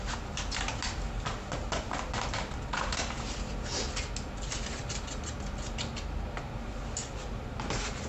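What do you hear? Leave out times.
Rustling and crinkling of a paper flour bag, with many quick light clicks and taps, as flour is scooped and poured.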